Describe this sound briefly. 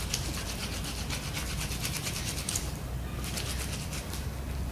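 Hands scrubbing a wet dress in soapy water in a steel bowl: quick rubbing strokes of wet, lathered fabric, with two short pauses.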